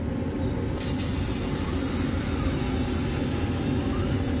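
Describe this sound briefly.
Fiber laser cutter with a Raytools head cutting steel plate: a loud steady hum under the hiss of the cut.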